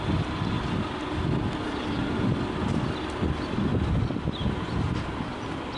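Wind buffeting the microphone, coming in irregular low gusts.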